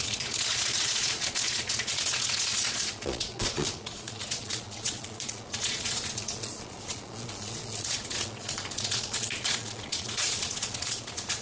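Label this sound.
candy wrapper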